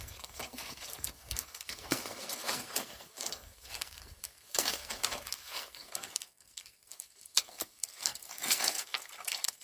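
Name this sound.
rustling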